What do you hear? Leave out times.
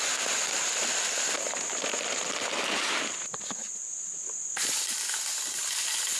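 Granular fertilizer being broadcast by hand over a food plot, the pellets landing on dry ground and young plants as a crackling hiss of many small clicks.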